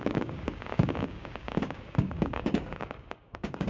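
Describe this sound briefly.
Aerial fireworks display in full barrage: many shells bursting in quick succession, the bangs overlapping almost without a break.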